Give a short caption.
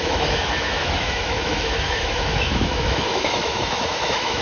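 Intermodal container freight train passing at speed.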